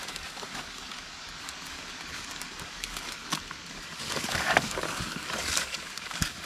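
Footsteps and rustling over dry debris and brambles, with scattered small cracks and clicks, a busier stretch of rustling past the middle, and one sharp knock about six seconds in.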